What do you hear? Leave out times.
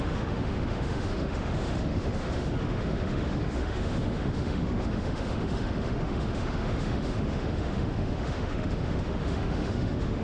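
Steady rush of tyre and wind noise from a moving Tesla Model Y Long Range. The car is electric, so no engine note is heard.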